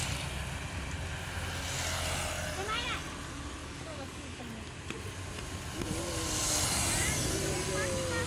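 Roadside traffic: motorbike engines running, with a steady low hum throughout that grows louder near the end as the bikes come close, and faint voices in the background.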